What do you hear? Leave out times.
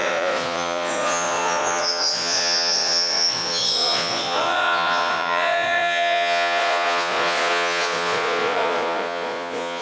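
Basketball being dribbled and bouncing on a gym floor during a game, with raised voices calling out now and then, all echoing in a large sports hall.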